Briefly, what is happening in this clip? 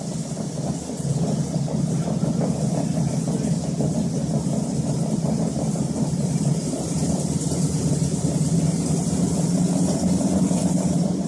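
Ford Trimotor's radial engines running at high power, heard from inside the cabin as the plane rolls for takeoff: a loud, steady, deep engine drone with propeller noise.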